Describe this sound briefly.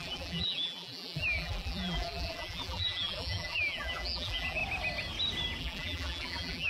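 Wild birds chirping and calling in quick, repeated short notes, over a steady low background noise.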